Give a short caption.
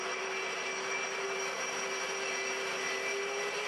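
A steady mechanical whine.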